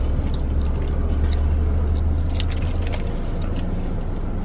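Low steady rumble inside a parked car's cabin that eases about three seconds in, with a few faint crunching clicks of someone eating fried chicken snacks.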